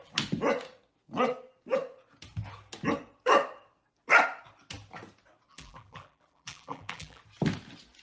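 Golden retriever puppy barking at its own reflection in a mirror: a string of short, high yaps at uneven spacing, some loud and some faint, as it paws and play-bows at the glass.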